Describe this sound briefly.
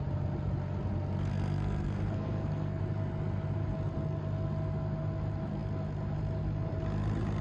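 Vintage tractor engine running steadily while the tractor drives along, heard close from on board as a continuous drone.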